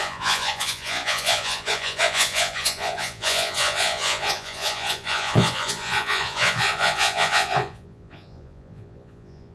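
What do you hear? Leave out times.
Wire whisk beating raw eggs in a ceramic bowl, its wires scraping the bowl in rapid, regular strokes.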